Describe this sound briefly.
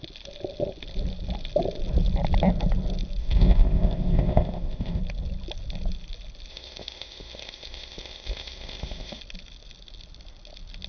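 Muffled underwater sound picked up by a GoPro in its waterproof housing: water swishing and gurgling against the case.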